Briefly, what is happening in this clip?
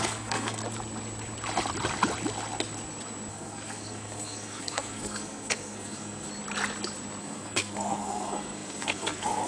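Pomeranian whimpering.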